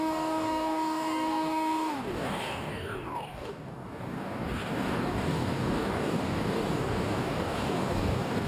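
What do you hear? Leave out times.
Sky Surfer RC plane's electric motor and pusher propeller running at a steady pitch.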